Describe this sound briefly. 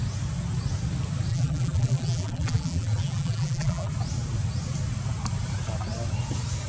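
Outdoor tree-canopy ambience.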